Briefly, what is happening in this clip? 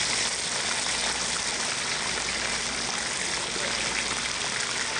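Whole snapper deep-frying in hot oil in a wok.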